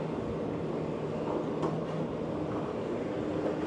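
Diesel engine of a Komatsu PC360 hydraulic excavator running with a steady drone while it works on the demolition, with a couple of faint knocks about one and a half seconds in.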